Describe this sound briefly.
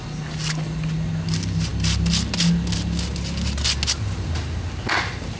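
Aluminium highlighting foils crinkling and rustling in quick bursts as they are handled, folded and pressed around sections of hair.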